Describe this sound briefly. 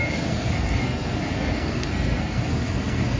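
Diesel engine of a coach bus running at low speed while it manoeuvres into its bay.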